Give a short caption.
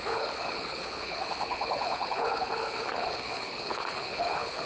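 Tropical screech-owl (Megascops choliba) singing.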